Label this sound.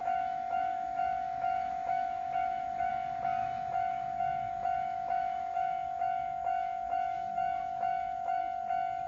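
crossing bell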